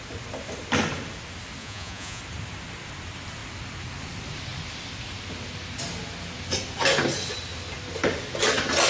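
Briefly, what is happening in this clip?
Metal rods and stainless-steel parts of a multihead weigher clinking and scraping as they are handled and lifted out.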